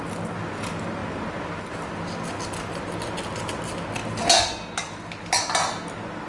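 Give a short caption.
A knife cutting a pineapple over a stainless steel bowl: light cutting and knocking sounds over a steady low hum.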